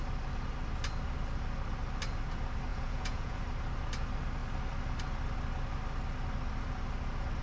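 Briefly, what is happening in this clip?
Tow truck engine running steadily.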